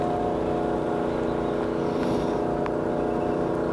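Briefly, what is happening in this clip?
A steady mechanical hum with several held tones, like a motor running at constant speed, with a faint tick or two.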